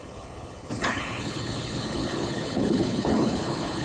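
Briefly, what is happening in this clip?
Automatic paint-bucket palletizing machinery running.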